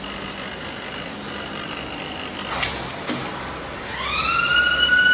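Tissue-paper converting machinery running with a steady hum and high-pitched whine, with a single sharp click about halfway through. Then an electric motor spins up: a whine rising in pitch and levelling off, growing louder near the end.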